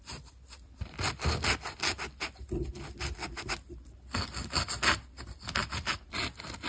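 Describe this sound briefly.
Plush toy ponies' muzzles rubbed into dry oats in shallow feed pans, acting out the ponies eating. The grains and fabric give a faint, irregular rustling and scraping.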